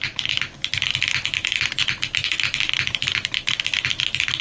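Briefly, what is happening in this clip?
Typing on a custom 60% mechanical keyboard, a roywerkz Integral with lubed Gateron Ink Black linear switches on a top-mounted polypropylene plate and GMK doubleshot ABS keycaps.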